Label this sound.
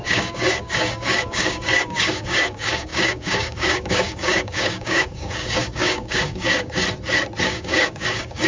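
saw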